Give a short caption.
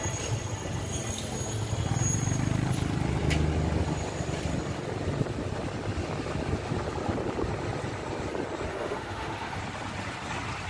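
Công nông farm truck's single-cylinder diesel engine chugging steadily as it drives, heard from close behind on a moving motorbike along with road rumble.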